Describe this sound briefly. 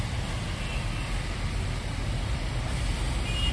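Steady low rumble of a bus engine and road noise heard from inside the bus as it creeps through dense traffic.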